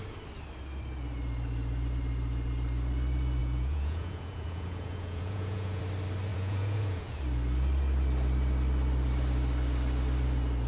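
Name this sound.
car engine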